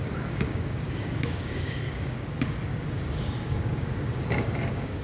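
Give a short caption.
A basketball bouncing on a hard outdoor court as it is dribbled, one sharp bounce at a time.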